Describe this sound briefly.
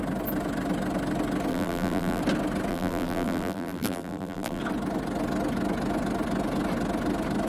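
Tractor engine idling steadily, with a few short sharp metallic clicks from the pins and bars of a mounted cultivator as it is fitted to the three-point hitch.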